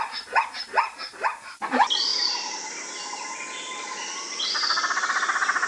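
A series of short rising animal calls, about three a second, then, after an abrupt cut, bird chirps with a rapid trilling call in the second half.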